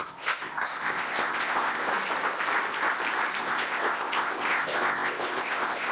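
Audience applauding, rising from silence within about a second to steady clapping.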